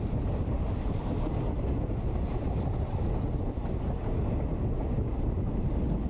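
Passenger train running along the track, heard from on board: a loud, steady rumble of wheels and rails.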